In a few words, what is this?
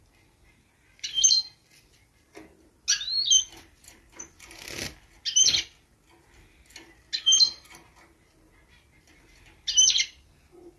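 finch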